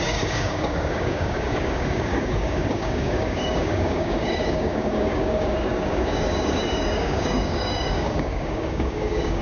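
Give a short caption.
Electric multiple-unit train running on the tracks, its wheels rumbling and clicking steadily over the rails.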